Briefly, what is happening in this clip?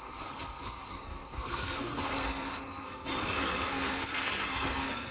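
Greenworks 80-volt cordless brushless tiller running, its tines churning through garden soil.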